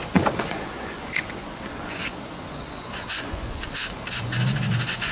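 Marker pen scratching and dabbing through holes in a cardboard template onto rubber sheet, marking bolt holes: a few scattered scrapes at first, then a quick run of short scratchy strokes from about halfway.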